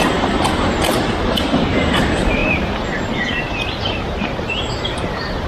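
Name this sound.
digging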